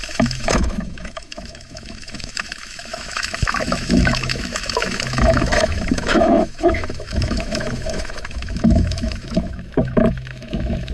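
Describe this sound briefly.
Water gurgling and sloshing around the microphone, with scattered sharp clicks and knocks and a low steady hum underneath.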